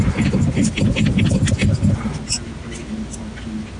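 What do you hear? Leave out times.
Small screws being driven into a gear differential's case with a hex driver: faint, irregular clicks and scrapes of the tool in the screw heads.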